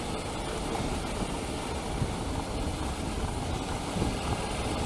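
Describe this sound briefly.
Suzuki V-Strom 650 motorcycle riding along a gravel road: its V-twin engine runs under a steady rumble of tyre and wind noise.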